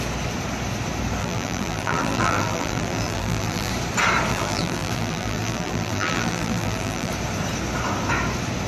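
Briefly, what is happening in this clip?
Steady low rumble of ships' engines during berthing, mixed with wind on the microphone.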